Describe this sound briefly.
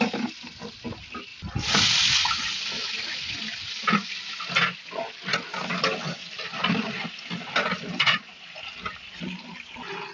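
Sliced onions frying in hot oil in a large aluminium cooking pot.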